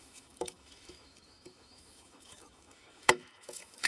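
Hatchet blade chopping into a small piece of wood held against a log: two sharp blows about two and a half seconds apart, the second the louder, with a few lighter knocks of wood on wood.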